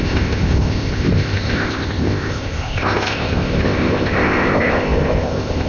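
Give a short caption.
Mountain bike riding down a dirt singletrack, heard from a chest-mounted camera: a steady rush of wind and tyre noise, broken by frequent small rattles and knocks from the bike.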